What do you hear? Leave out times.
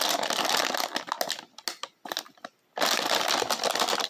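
Crinkly plastic wrapper of a roasted seaweed snack pack being handled and pulled open at its seal.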